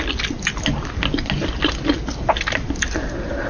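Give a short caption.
A person chewing and biting enoki mushrooms in spicy chilli sauce, close to the microphone: a steady, dense run of crunches and mouth clicks.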